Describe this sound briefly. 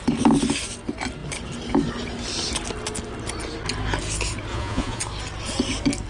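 Bare fingers mixing rice and curry on a ceramic plate, scraping and tapping against the plate in many small clicks.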